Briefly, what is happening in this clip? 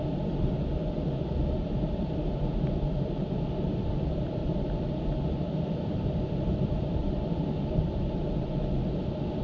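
Steady low rumble and noise, with a few faint knocks and no clear voices or sounds of play. This is a defect in the recording's audio.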